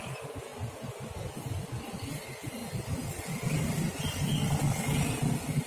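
Street traffic with motorcycle and tricycle engines running as they pass, the engine hum growing louder about halfway through.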